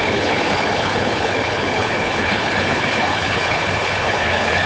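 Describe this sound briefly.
EN Nightjet passenger train, hauled by a PKP Intercity EU44 electric locomotive, approaching and passing at speed.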